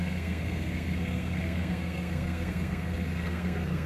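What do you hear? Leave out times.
Tracked excavator's diesel engine running steadily at a low drone.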